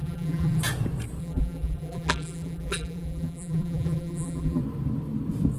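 Metal spoon clinking and scraping against a stainless steel plate while serving rice, with three sharp clinks in the first half, over a steady low rumble.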